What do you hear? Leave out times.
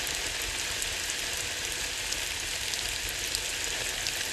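Steady rain falling: a continuous hiss with scattered faint ticks of drops.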